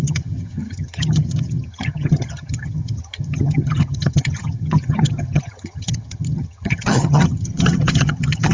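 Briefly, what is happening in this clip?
Muffled underwater sound picked up by a camera held under the water.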